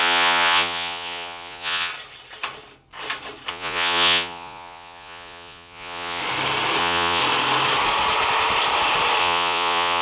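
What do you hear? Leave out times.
Milwaukee cordless drill boring vent holes through the sheet-steel wall of a burn barrel, the motor running steadily under load.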